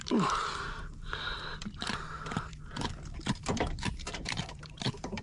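A freshly landed jack being handled in a small boat: a string of sharp clicks and knocks, with a short sound sliding down in pitch about half a second in, the loudest moment.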